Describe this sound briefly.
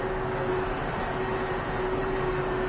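Ursus C-392 tractor's diesel engine running steadily under load while pulling a five-furrow plough, heard from inside the cab, with a steady whining tone through it.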